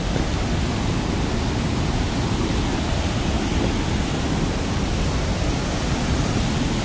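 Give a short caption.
Waterfall and rocky stream rushing: a steady, even noise of falling and running water.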